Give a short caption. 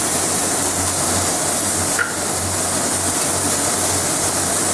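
Spray gun hissing steadily as it sprays mould material onto a steel armour piece, with a low hum beneath.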